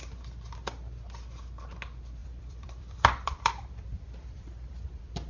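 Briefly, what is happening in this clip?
Hands handling modelling dough and its plastic tub: scattered light clicks and ticks.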